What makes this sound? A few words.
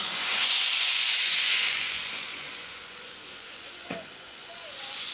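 steam locomotive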